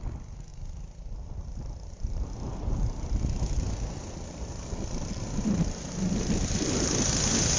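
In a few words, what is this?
ATV engine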